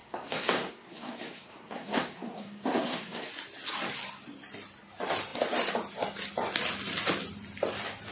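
Bubble-wrap packaging being cut open with scissors: irregular plastic crinkling and rustling with scissor snips.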